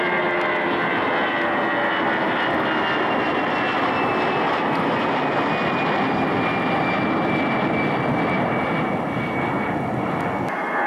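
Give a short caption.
An Airbus A320-family twin-jet airliner's engines at takeoff power as it climbs out overhead: steady jet noise with a whine that slides slowly lower in pitch as it passes.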